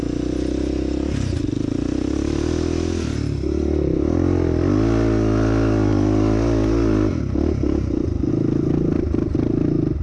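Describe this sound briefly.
Honda 400EX sport quad's single-cylinder four-stroke engine, throttled up and eased off over and over on sandy hill climbs and drops.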